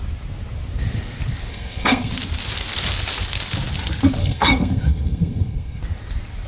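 Meat cleaver chopping a whole roasted chicken on a wooden chopping block: two heavy chops about two and a half seconds apart, with a crackling rustle between them, over a steady low rumble.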